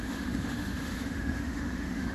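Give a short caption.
Fishing boat's motor running steadily as the boat moves across choppy water, with wind buffeting the microphone.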